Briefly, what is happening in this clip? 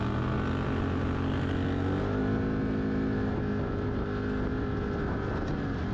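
Side-by-side (SSV) engine running under load on an off-road trail. The engine note rises and falls repeatedly with the throttle.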